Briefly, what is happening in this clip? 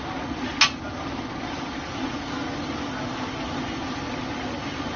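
Fish deep-frying in a large wok of oil over a steady low rumble.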